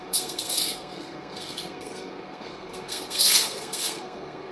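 A person sipping a protein shake from a glass mug: two short hissy sounds, about half a second in and again around three and a half seconds, over a faint steady hum.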